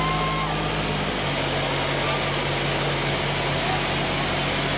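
Tractor diesel engines running hard under heavy pulling load. The steady low engine note drops a step about a second in, then carries on with an even pulsing beat.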